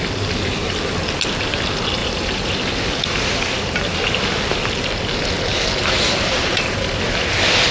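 Kavurma and egg frying in butter in a pan: a faint steady sizzle with three sharp pops of fat spread through it.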